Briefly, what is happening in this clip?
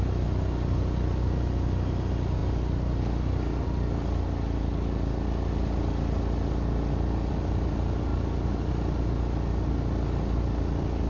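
Off-road vehicle engine running steadily at an even pace while breaking trail through fresh snow.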